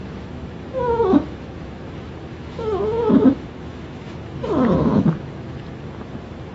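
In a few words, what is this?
dog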